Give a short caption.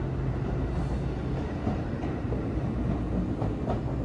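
NJ Transit multilevel passenger train with an electric locomotive rolling past at close range: a steady low rumble of wheels on the rails.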